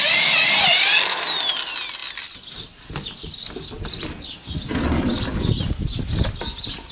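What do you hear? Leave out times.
Cordless drill-driver running in two quick runs, driving a screw into a wooden plank.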